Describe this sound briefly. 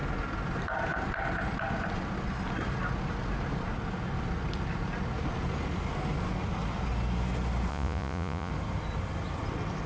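Steady low rumble and hum of a Citadis 302 light-rail tram standing at a terminus platform.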